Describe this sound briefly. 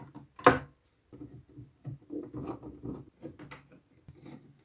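Irregular clicks, taps and knocks of hands handling a plastic toy sewing machine's casing and small parts.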